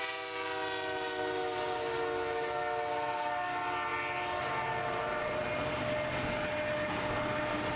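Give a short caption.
CN diesel freight locomotive's multi-note air horn sounding two long blasts, a shorter one and a final long blast, the crossing-signal pattern. The last blast drops in pitch as the locomotive passes. Between and after the blasts come the rumble and wheel clatter of a double-stack container train rolling by.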